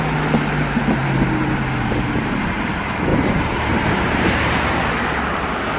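Road traffic on a busy multi-lane road: cars driving past close by, with a steady low engine hum for the first couple of seconds and another vehicle going by about halfway through.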